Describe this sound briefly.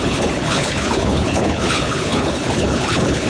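Stainless steel wire mesh weaving machine running: a steady, rapid mechanical clatter of clicks and knocks.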